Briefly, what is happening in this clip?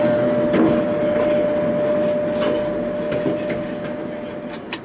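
Tatra K2P tram cab at the Celní stop: a steady electrical whine from the tram's equipment over a low rumble.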